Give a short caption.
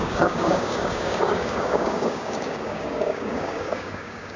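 Rolling thunder from thundersnow, in two peals.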